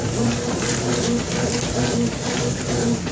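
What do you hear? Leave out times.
Brastemp top-load washing machine agitating with turbo agitation at a low water level: a steady motor hum with clothes and soapy water sloshing against the agitator.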